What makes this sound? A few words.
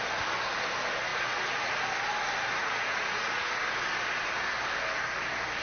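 audience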